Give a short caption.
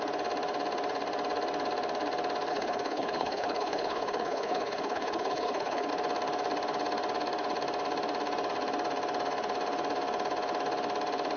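8mm film projector running steadily: a constant mechanical hum with a steady whine, unchanging throughout.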